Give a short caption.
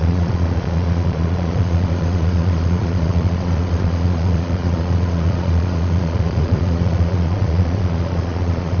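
Steady low rumble with an even airflow hiss: the simulated flight-deck noise of an Airbus A320 full flight simulator in flight.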